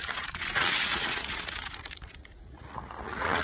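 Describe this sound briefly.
A heap of in-shell walnuts tumbling and clattering against one another, in three surges.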